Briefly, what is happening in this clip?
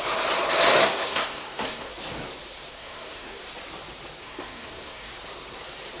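Pneumatic palletiser moving rows of 4-litre metal cans.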